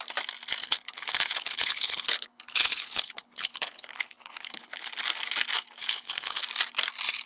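Plastic toy blister packaging being torn open and crinkled by hand: a dense run of crackles, rustles and sharp plastic clicks, with a brief pause about two and a half seconds in.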